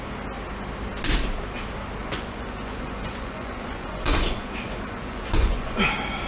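Three kicks landing on a hanging punching bag: sharp, loud thuds about three seconds apart and then a second and a half apart, the last followed by a lighter rattle.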